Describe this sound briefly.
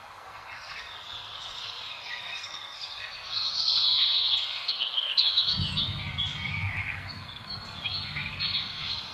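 Several small birds chirping and calling continuously in quick, varied phrases, with three bouts of low rumble under them.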